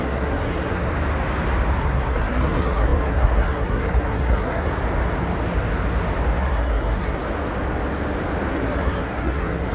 Südostviertel, Essen, Deutschland - essen, pedestrian bridge across highway A40
In the morning time on a pedestrian bridge that leads acros the highway A40.
The sound of traffic.
Morgens auf einer Fussgängerbrücke die hier die Autobahn A 40 kreuzt. Der Klang des Verkehrs.
Projekt - Stadtklang//: Hörorte - topographic field recordings and social ambiences
9 April 2014, ~07:00